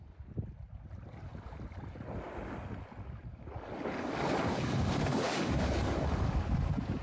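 An African elephant swimming, water sloshing and churning around him. It builds about halfway through into a loud rush of splashing as he surges forward through the river.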